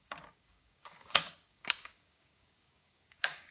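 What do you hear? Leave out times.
Scattered sharp clicks and light knocks from hands handling metal motorcycle parts, denser in a cluster later on.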